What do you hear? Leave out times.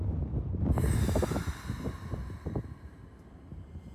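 Keikyu New 1000 series electric train pulling out of the station.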